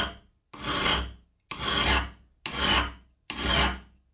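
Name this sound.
file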